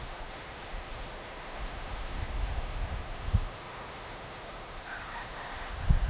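Outdoor rural ambience: an uneven low rumble of wind on the microphone, with a few faint bird chirps near the end and a louder burst of rumble and knocks at the very end.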